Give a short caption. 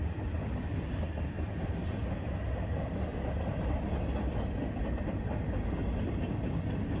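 Long freight train of hopper and tank cars rolling past close by: a steady rumble with the rapid clickety-clack of wheels over the rail joints.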